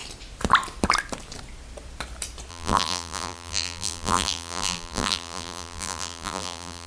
Flumet, France - Underground slate quarry
A simple sound of drops into an underground slate quarry, with a small sizzle sound when water reflux into calcite concretion.
8 June, ~18:00